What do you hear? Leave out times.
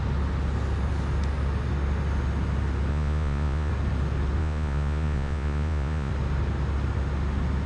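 Steady low background hum, with three light clicks.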